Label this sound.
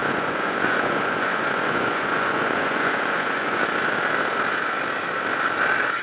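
power saw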